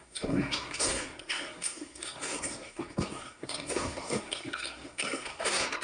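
Noisy eating of braised pork in sauce: wet smacking chews and slurps coming in quick, irregular spurts.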